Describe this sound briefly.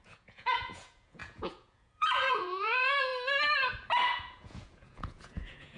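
A dog barking and yipping in short separate calls.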